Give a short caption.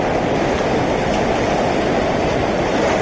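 Steady rush of a fast-flowing, swollen river running past the bank.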